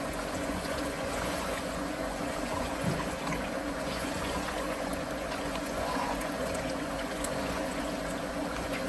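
Lamb chop masala of yogurt and green chillies sizzling steadily as it fries in a pot on a high flame, with a steady hum underneath.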